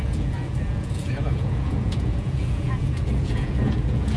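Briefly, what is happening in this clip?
Steady low rumble of a moving vehicle heard from inside it, with a faint steady hum and indistinct voices in the background.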